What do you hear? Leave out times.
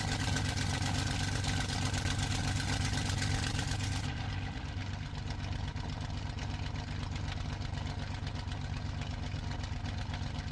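Daimler-Benz DB605 inverted V12 aero engine of a Messerschmitt Bf109G-2, heard from the cockpit during the magneto check at about 1800 rpm.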